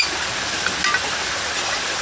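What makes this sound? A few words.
shovel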